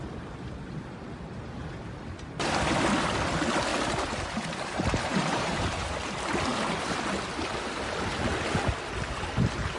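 Water rushing and splashing along a sailboat's hull under way. It is a quieter hiss at first, then grows suddenly louder a little over two seconds in and stays loud.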